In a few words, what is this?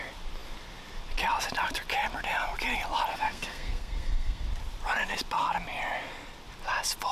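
wind, whispering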